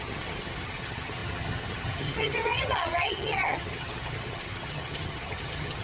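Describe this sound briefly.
Heavy tropical rain shower falling on the sea, a steady hiss with low rumbles coming and going.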